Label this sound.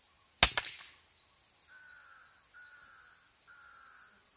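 air rifle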